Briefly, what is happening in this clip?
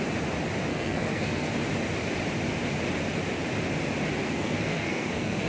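A waterfall's steady rush of falling water, loud and unchanging.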